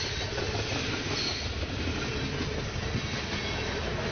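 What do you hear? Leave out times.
Freight train of tank cars rolling past close by near track speed: steady heavy wheel rumble and rail clatter, with a few brief high wheel squeals.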